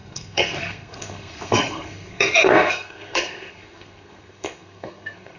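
Tableware handled at the table: a handful of short clinks and knocks of a spoon against a plate and dishes, spread over several seconds, the loudest a little over two and a half seconds in.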